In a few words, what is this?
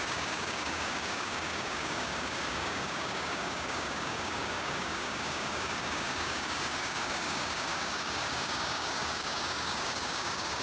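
stream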